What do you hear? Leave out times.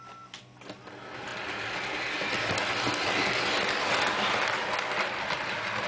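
MTH RailKing C&O Allegheny 2-6-6-6 O-gauge model steam locomotive running on three-rail track: a steady mechanical rumble of motor and wheels.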